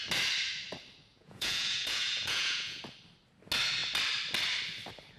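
Wooden short sticks (bahng mahng ee) clacking against each other in a partner drill: three sets of three quick strikes about half a second apart, each set a three-count with a short pause between sets. Each clack is sharp and rings out.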